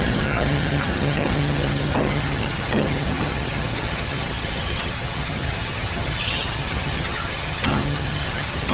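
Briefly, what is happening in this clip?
Meat cleaver chopping beef on a wooden chopping block.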